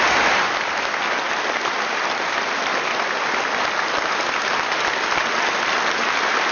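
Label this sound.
crowd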